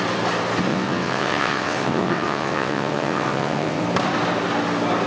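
Steady rumbling noise with a low hum underneath, like a running machine or fire draught, and two sharp knocks, about four seconds in and near the end, as a long metal ladle stirs a large aluminium cooking pot of curry.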